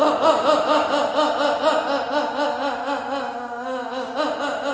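A woman's long, sustained moaning voice, its pitch trembling rapidly up and down several times a second as her jaw shakes uncontrollably while tension is released during massage.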